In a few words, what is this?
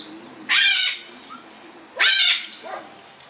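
macaw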